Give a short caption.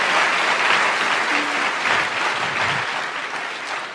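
A large audience applauding.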